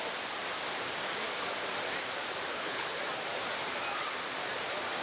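Steady, loud rush of a tall waterfall plunging onto rocks, together with a stream running over boulders below it.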